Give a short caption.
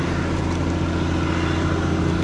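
An engine running steadily at a constant speed, a low, even hum.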